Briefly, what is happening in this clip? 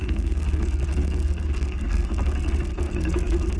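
Rotax Max 125 cc two-stroke kart engine, heard from on board, starting up: a few short bursts.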